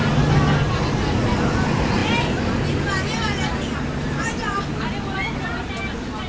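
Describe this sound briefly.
Passenger coach rolling slowly during shunting, a low rumble with a steady low hum, with people's voices talking over it; the whole sound slowly fades.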